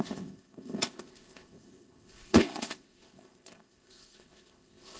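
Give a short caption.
Metal scrap parts and tools clattering and knocking on a workbench as a light fixture is pulled apart: a series of separate clanks and rattles.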